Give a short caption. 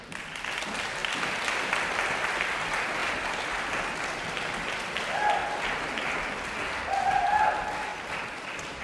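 Audience applause in a concert hall, welcoming the performers onto the stage.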